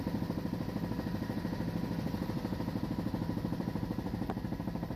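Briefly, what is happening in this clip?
Helicopter engine and rotor noise heard from on board: a loud, steady drone with a constant hum, unchanging as the aircraft flies over the forest.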